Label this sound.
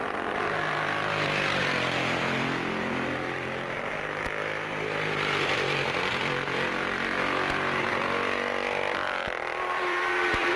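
motorcycle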